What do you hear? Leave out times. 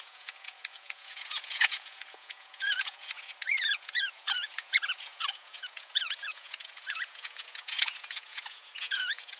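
Plastic radiator fan shroud being worked down into place in the engine bay, slowly and back and forth, giving repeated clicks, knocks and rattles of hard plastic.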